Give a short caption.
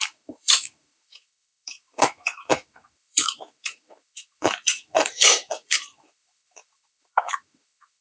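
Close-miked eating sounds: short wet mouth clicks of chewing sushi, mixed with taps of chopsticks against a plastic sushi tray.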